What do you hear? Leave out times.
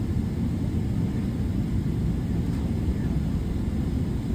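Airliner cabin noise before takeoff: a steady low rumble from the engines and air system.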